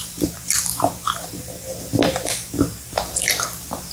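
A person chewing coconut tart close to the microphone: faint, irregular mouth clicks and small crunches.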